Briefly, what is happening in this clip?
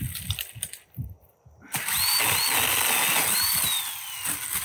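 Electric pole saw cutting branches: a steady high motor whine with the chain's sawing noise, the pitch sagging as it bites into the wood.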